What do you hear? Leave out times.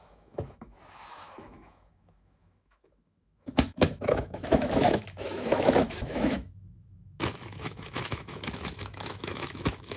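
Toy packaging being torn open by hand.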